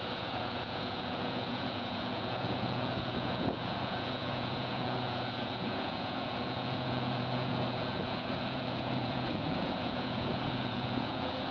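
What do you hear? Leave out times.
Heavy diesel engines of a Hitachi hydraulic mining shovel and a haul truck running steadily under load, a constant drone with a low engine hum beneath it.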